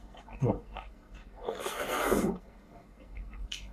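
A person's breathy exhale, lasting about a second, about two seconds in, with small eating clicks around it.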